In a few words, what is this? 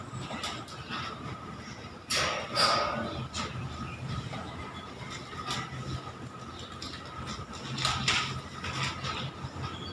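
bo staff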